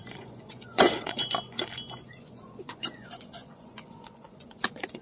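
Spoon clinking and scraping in a pot as food is scooped out: a sharp clink about half a second in, then a scatter of lighter clicks.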